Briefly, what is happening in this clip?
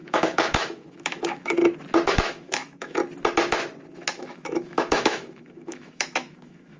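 Steel transfer punches clinking and tapping in the bolt holes of a steel riser ring while hole positions are marked through onto the new block.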